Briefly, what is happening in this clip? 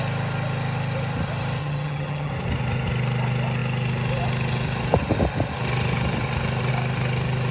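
A small engine running steadily.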